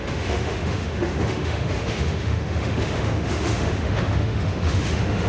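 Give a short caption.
Freight train cars rolling past a grade crossing: a steady rumble of steel wheels on rail, with clickety-clack over the joints and scattered sharp clicks.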